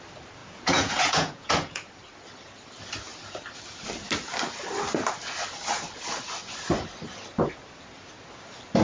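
Household handling noises: a few sharp knocks and clatters, then scattered light clicks and rustles, and another knock near the end.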